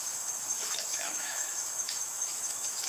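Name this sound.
tool handling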